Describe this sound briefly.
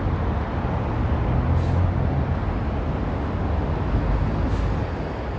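Steady road traffic from cars and buses on a wide multi-lane city street, a continuous rush of engines and tyres.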